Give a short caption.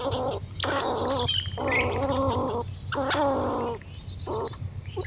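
Wild birds chirping and calling.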